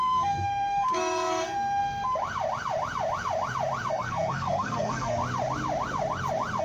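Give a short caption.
Fire engine's siren heard from inside the cab. It alternates between two tones in a hi-lo pattern.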